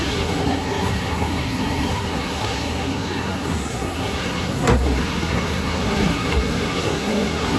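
Doosan excavator's diesel engine running steadily at a construction site, with a single sharp knock about four and a half seconds in.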